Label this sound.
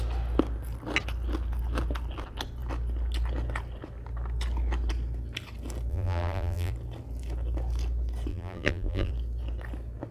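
chewing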